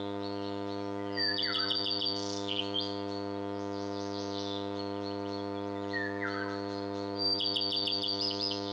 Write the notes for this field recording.
Las transformator rec. Rafał Kołacki